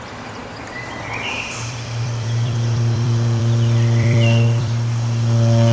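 A saxophone holding one long, low note that swells louder about one and a half seconds in, with short bird chirps over it now and then.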